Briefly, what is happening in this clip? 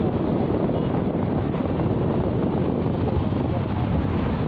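Wind buffeting the microphone of a phone filming from a moving vehicle, over the steady low rumble of its engine and the surrounding traffic.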